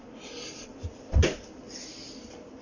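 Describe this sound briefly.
Heavy, rasping breathing of a man doing burpees.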